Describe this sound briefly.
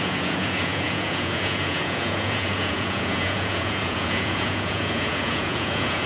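Ship's engine-room din from diesel engines running: a loud, steady mechanical roar that does not let up.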